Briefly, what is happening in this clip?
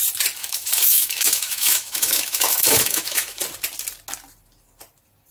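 A Pokémon trading card booster pack's foil wrapper being torn open and crinkled by hand, in irregular bursts of tearing and rustling.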